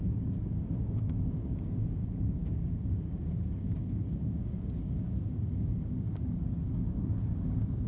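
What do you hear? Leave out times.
Steady low rumble of cabin noise inside an Airbus A330-300 airliner on descent, heard from a window seat over the wing.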